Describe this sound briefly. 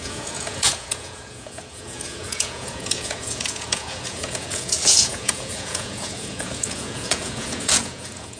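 Plastic laptop case parts being pried and handled: sharp clicks and snaps of clips on the Lenovo IdeaPad Y460's hinge cover as it comes off, with a few duller knocks of parts set down on the bench.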